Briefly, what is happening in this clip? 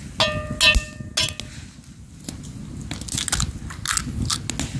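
Stainless steel camping pots and a metal bowl clinking and knocking as they are handled.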